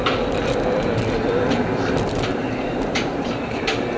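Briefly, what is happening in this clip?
Steady road and engine noise inside a car's cabin at freeway speed, with frequent small clicks and rattles and a few louder thumps.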